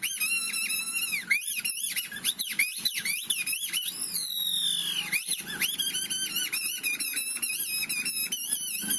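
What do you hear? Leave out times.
High-pitched squeaking chatter from a kathputli puppeteer's mouth reed (boli), giving the string puppets their voices, the pitch sliding up and down in quick squeals throughout.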